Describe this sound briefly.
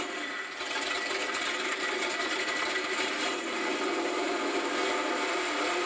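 Race truck's engine running, heard from inside the cab.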